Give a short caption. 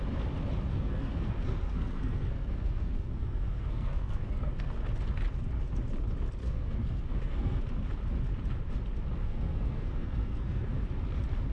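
Steady wind rumbling on the microphone: a loud, even low noise with no distinct events.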